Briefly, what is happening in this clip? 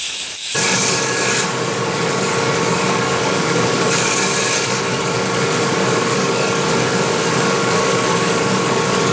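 Bandsaw running while a hardwood plane body is shaped on it.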